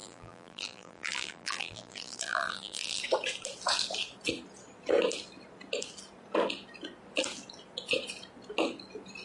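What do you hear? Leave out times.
Close-miked chewing and wet mouth sounds of someone eating puri dipped in chickpea curry.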